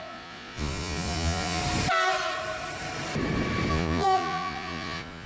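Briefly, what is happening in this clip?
Train horns sounding in a rapid string of short blasts, a dozen or so, some shifting between two pitches, with the running noise and wheel clatter of passing trains in between.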